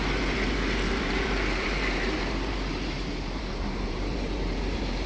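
MAN truck's diesel engine running steadily at hand-set raised revs, driving the truck's pump to transfer digestate; a loud, even hum with no change in pitch.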